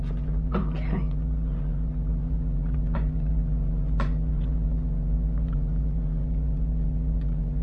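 A steady low electrical-sounding hum, with a sharp tap at the start and a few faint light taps as a handmade card is set down on a cutting mat and pressed flat by hand.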